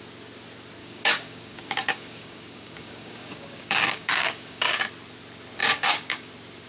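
Hockey tape being pulled off the roll and wrapped around a hockey stick's shaft, heard as a string of brief, sharp noises in small clusters, the loudest about half a second in.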